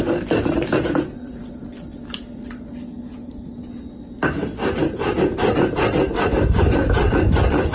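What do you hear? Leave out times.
Stone hand roller (mano) rubbed back and forth over a stone metate, grinding wet salsa verde ingredients: a rapid rasping scrape of stone on stone through the pulp.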